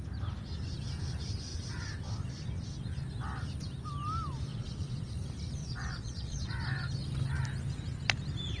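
Birds calling now and then outdoors: several short calls spaced a second or two apart, a brief whistled note near the middle, and a run of high chirps, over a steady low background rumble. A single sharp click comes near the end.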